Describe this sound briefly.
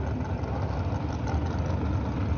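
Drag racing engines idling, a steady low rumble.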